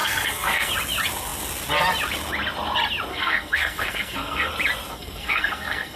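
Flock of domestic geese giving short honks and gabbling calls while feeding, one call a little louder about one and a half seconds in.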